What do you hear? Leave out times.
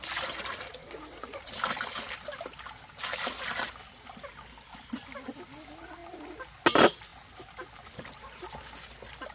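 Water splashing and trickling.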